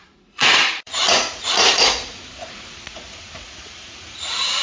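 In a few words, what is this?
knocking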